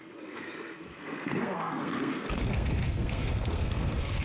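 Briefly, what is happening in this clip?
Mountain bike riding down a rough downhill trail.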